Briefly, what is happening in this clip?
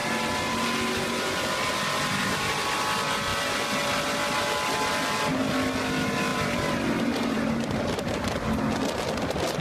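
V8 race car engine heard from inside the cockpit, loud and at racing speed.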